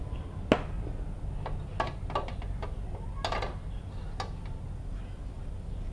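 Several light clicks and knocks of cookware handled around a wok on a portable gas stove, over a steady low rumble.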